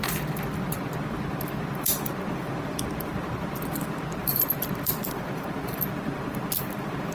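SanHuang 35 mm brass padlock handled with its keys on their ring: sharp metallic clicks and small jingles of the keys. The loudest click comes about two seconds in, and a cluster of clicks follows in the second half.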